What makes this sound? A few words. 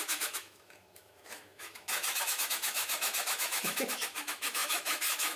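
sanding belt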